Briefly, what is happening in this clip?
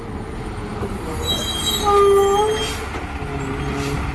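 Garbage truck at work.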